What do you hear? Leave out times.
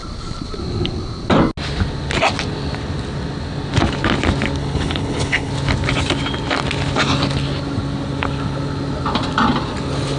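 Things being handled at a table.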